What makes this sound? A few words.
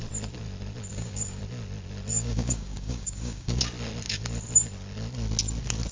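hummingbird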